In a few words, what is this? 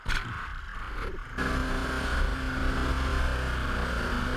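jet ski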